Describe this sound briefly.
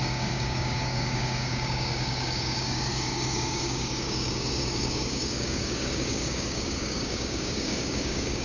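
Steady drone of a sand-pumping engine running continuously, under the rushing hiss of a high-pressure water jet blasting into wet sand.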